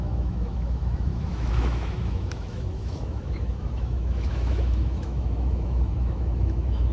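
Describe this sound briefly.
Wind rumbling on the microphone over small waves lapping at the shoreline.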